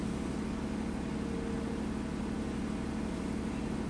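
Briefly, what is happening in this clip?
A steady low hum of running machinery with a faint steady tone in it.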